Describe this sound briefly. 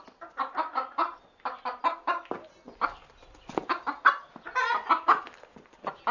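A hen clucking in long runs of short, rapid clucks.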